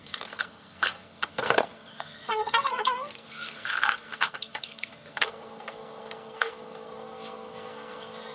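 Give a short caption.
Clicks, clinks and knocks of small plastic and metal parts being handled as an old table fan is taken apart.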